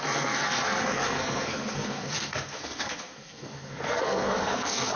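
Boots crunching and shuffling on packed snow, with scraping as men shift a heavy load, and a sharp knock about two and a half seconds in.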